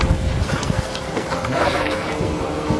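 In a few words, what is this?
trolling motor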